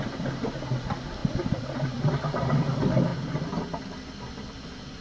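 Water running from a kitchen tap while a bottle is washed in the sink, with small knocks and clatter; it settles to a steadier, quieter hiss about four seconds in.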